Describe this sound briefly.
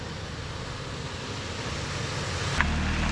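Rumbling road and wind noise from a vehicle on the move, with a low engine hum at times.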